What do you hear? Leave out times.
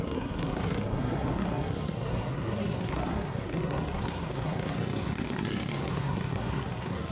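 Small single-cylinder minibike engines running hard, with a dense, steady engine noise whose pitch rises and falls a few times.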